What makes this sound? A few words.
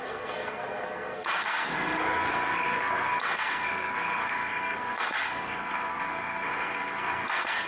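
nail gun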